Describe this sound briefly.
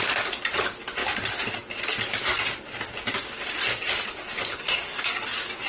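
Hands opening foil trading-card packs and handling the cards: irregular rustling, crinkling of wrappers and small clicks of cards against each other and the table, with a few sharper clicks.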